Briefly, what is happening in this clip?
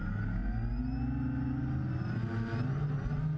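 Quadcopter's four brushless motors (Tiger MT2216 900 kV) with 8x5 propellers spinning with a whine.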